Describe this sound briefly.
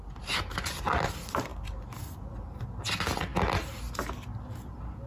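Pages of a hardcover photo book being turned by hand.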